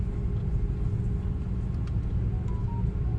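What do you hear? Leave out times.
Steady low rumble of an airliner taxiing, heard inside the cabin: engine and rolling noise.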